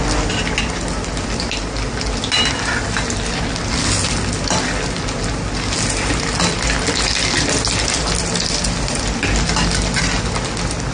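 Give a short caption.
Semolina-coated potato cutlets deep-frying in refined oil in an aluminium kadhai: a steady sizzle and crackle of bubbling oil. A few sharp clinks come from the metal slotted spoon on the pan as the cutlets are turned.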